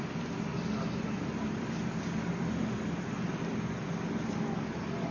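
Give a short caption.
Steady low background rumble, like distant traffic or machinery, with a faint high steady tone and a few faint ticks.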